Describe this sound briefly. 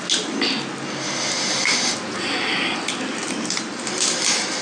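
Eating sounds: a piece of grilled chicken being pulled apart by hand, with soft wet squishes and irregular sharp crackles, along with close-up chewing.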